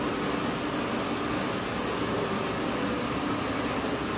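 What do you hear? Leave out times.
Cast stretch-film production line running: a steady mechanical drone of motors and rollers with a constant hum.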